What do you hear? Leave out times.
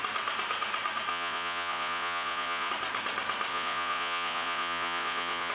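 Homemade power hammer on its first test run.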